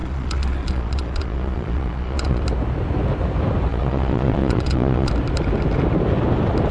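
Wind buffeting the microphone and a low rumble from a moving bicycle, with a few scattered light clicks.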